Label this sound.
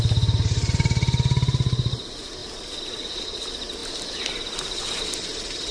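leopard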